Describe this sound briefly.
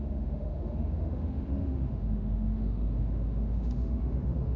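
A car pulling away from a standstill, heard from inside the cabin.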